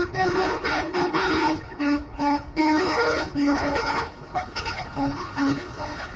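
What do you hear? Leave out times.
Bus telolet horn, a multi-tone air horn, playing a tune of quick stepped notes again and again.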